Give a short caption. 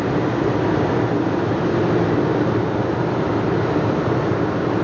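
Steady road and engine noise from inside a moving car's cabin.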